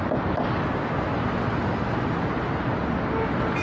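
Three quick knuckle knocks on a car's roof, the first the loudest, followed by a steady low background hum.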